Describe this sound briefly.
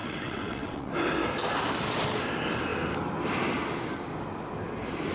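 Someone close to the microphone breathing heavily in a few long, noisy breaths, out of breath after a long stair climb.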